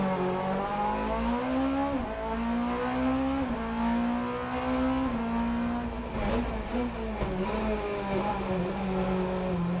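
Four-cylinder 20-valve 2.0-litre engine of a VW Golf Mk3 hillclimb race car, heard from inside the cabin, accelerating hard from the start, its note climbing and dropping sharply at quick upshifts about two and five and a half seconds in. In the last few seconds the engine note falls as the car brakes hard.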